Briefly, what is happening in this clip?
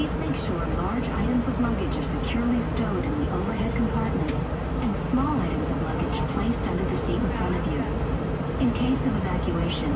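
Steady cabin noise of an Airbus A321 airliner in flight, with indistinct passengers' voices murmuring over it.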